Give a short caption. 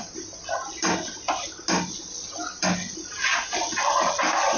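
Spatula stirring and scraping scrambled egg around a non-stick pot, with many short irregular knocks and scrapes against the pan over a faint sizzle of the egg cooking.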